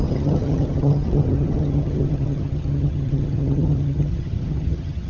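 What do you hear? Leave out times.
Rolling thunder over rain.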